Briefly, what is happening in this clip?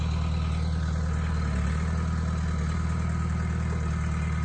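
Diesel engine of a Komatsu D20P bulldozer running steadily under work.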